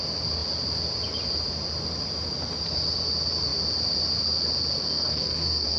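A steady high-pitched whine runs unbroken over a faint hiss.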